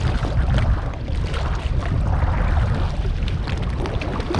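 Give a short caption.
Wind buffeting the microphone in uneven gusts, over harbour water washing against the sandstone rocks.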